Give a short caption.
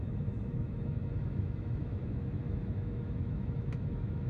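Cabin noise inside a jet airliner on final approach: the steady rumble of the underwing turbofan engine and the rush of air over the fuselage, with a faint steady hum in it.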